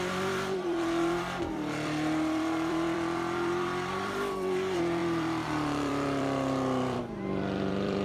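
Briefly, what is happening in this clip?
Car engine held at high revs during a burnout, its note wavering slightly, over the hiss and screech of spinning tyres.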